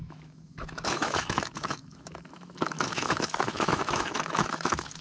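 Clear plastic tackle tray full of crankbaits being handled and opened, the hard-bodied lures and treble hooks rattling and clattering against the plastic in two spells, the second longer, about a second apart.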